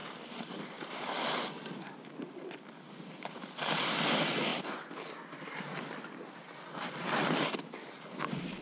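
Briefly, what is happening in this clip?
Skis hissing and whooshing through deep snow in repeated swells as the skier turns down the slope, over wind rushing across the microphone.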